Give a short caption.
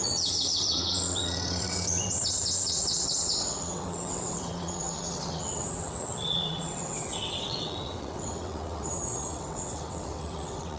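Birds chirping and singing.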